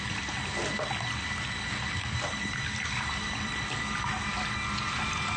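Water in a bathtub: gentle splashing and scattered drips as someone moves in the bath.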